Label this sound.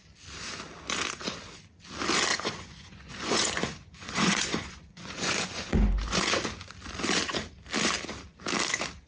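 slime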